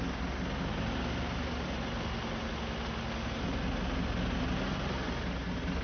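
Engine of a Mahindra safari jeep running steadily, heard from on board the open vehicle.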